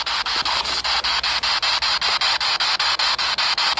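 Ghost box (spirit box) sweeping radio stations: loud radio static chopped into short pieces about seven times a second. The ghost hunters take it as an answer to their question, hearing the name 'Susan' in it.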